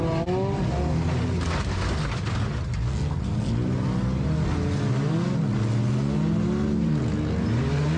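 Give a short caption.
Compact demolition derby car's engine revving up and falling back again and again as it accelerates and backs off.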